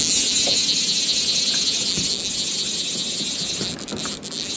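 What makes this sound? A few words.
insects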